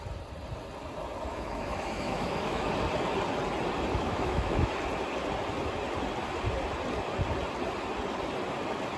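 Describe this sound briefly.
Garden-scale model Union Pacific Challenger train running on an outdoor layout, its wheels rolling steadily over the rails.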